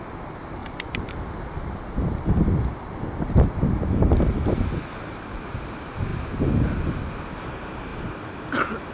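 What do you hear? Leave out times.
Wind buffeting the phone's microphone: a low rumbling noise that swells in gusts several times.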